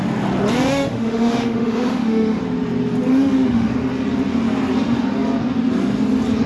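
Production sedan race car engine running hard at racing speed, its note holding fairly steady with small rises and dips in pitch, and a brief rising sweep about half a second in.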